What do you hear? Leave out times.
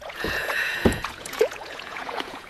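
Water splashing in bursts as a hooked hammerhead shark thrashes its tail at the surface beside a kayak, with scattered sharp knocks and clicks from the line and hull.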